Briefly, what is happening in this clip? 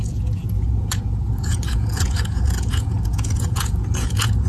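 A snap-off utility knife blade shaving thin curls from a bar of green soap: a continuous run of soft scraping and crisp crackling cuts, with a low steady hum underneath.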